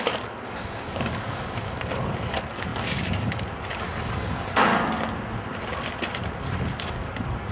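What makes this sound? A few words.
spray can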